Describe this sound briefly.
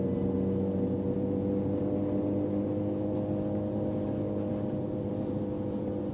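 Audi A3 engine and road noise heard from inside the cabin, cruising steadily on the highway.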